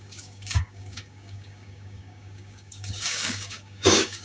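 Kitchen handling sounds: a light knock about a second in, then rustling and a sharper clatter near the end.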